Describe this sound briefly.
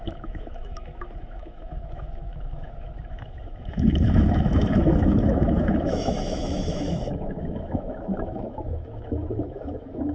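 Scuba diver breathing through a regulator underwater.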